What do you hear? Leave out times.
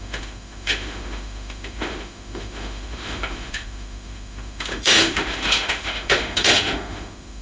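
Scattered clicks and knocks of hands working a metal I/O shield into the rear panel of a PC tower case.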